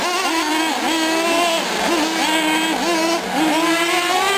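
Small two-stroke nitro glow engines of 1/8-scale R/C offroad cars running on the track, revving up, holding, and dropping back about once a second as the throttle goes on and off, with a high buzzing whine.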